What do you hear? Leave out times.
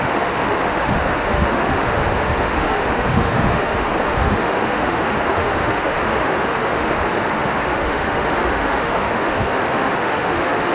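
Fast mountain stream rushing over rocks in whitewater rapids, a steady, even rush of water.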